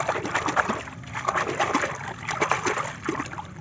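A hand splashing and swishing a small plastic toy figure in shallow stream water, rinsing mud off it, in several uneven bouts of splashing.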